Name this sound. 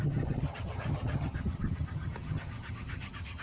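dog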